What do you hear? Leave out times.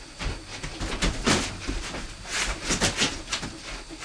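Fast, irregular flurries of hand strikes slapping and thudding against a round wall-mounted striking pad, mixed with quick, breathy exhalations.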